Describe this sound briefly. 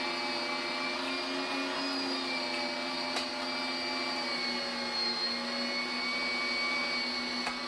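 Electric meat grinder running steadily as chunks of wild hog pork are pushed through it, a continuous motor hum and whine. Its pitch sags and shifts a few times as the meat loads the motor.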